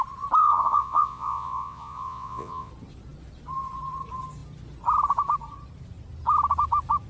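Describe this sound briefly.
Zebra dove (local perkutut) singing.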